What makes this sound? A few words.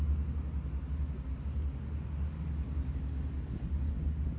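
outdoor rumble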